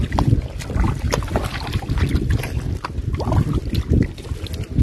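Hands splashing and sloshing in shallow muddy water while feeling for fish, with many short irregular wet slaps and clicks. Wind rumbles on the microphone underneath.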